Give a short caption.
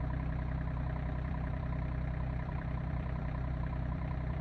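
RK25 compact tractor's diesel engine running steadily while its BH6.7 backhoe is worked.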